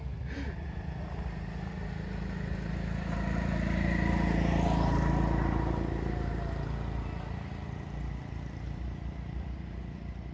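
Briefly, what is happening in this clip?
A motor vehicle passing on the road.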